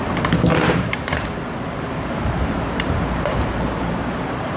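Hands handling an electric airsoft rifle's battery and plastic buttstock while fitting the battery: rustling and scraping about half a second to one and a half seconds in, then a few short, sharp plastic clicks.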